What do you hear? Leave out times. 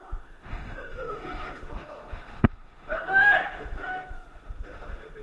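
Indistinct men's voices calling out among airsoft players, broken by scattered sharp knocks and clicks.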